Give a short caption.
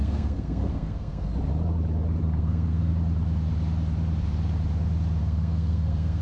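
Mastercraft Prostar 190 ski boat's inboard engine running as the boat pulls away and gets up to speed, with wind and water rushing past. After some irregular rushing and a few knocks.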